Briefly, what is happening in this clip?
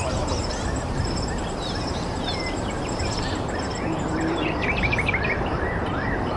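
Several birds chirping in short rising and falling notes.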